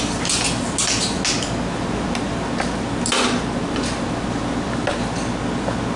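Small clicks and scrapes from hands working at the neck of a wine bottle, as when its foil capsule is being cut and peeled. A brief scrape about three seconds in and a sharp click about five seconds in are the loudest.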